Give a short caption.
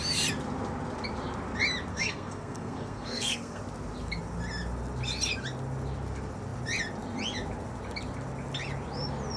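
Small aviary birds chirping: many short, high calls scattered through, some close and some further off.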